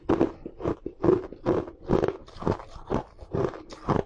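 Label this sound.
ice crunching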